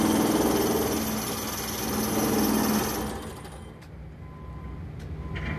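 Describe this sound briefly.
Tracked pile-driving rig working a steel pile into the ground.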